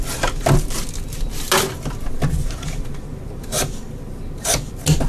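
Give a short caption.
Sealed trading-card boxes and their plastic wrap being handled on a tabletop: irregular knocks and clicks as the boxes are set down and stacked, with brief rustles and tearing as one is opened.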